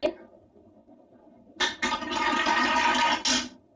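A marble rolling down the spiral plastic track inside a Big Ouch marble tower toy. It makes a steady rolling rattle that starts suddenly about two seconds in, lasts about two seconds and ends with a click.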